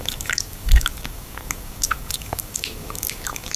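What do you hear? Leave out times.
Close-miked ASMR mouth sounds: irregular wet clicks and pops of the lips and tongue.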